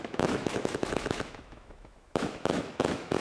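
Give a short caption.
Consumer firework compound cake firing a rapid sequence of shots, each a sharp bang trailing off in a fading hiss.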